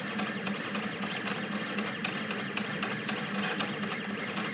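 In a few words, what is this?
3D printer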